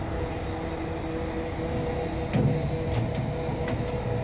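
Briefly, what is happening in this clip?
Boat engine running steadily.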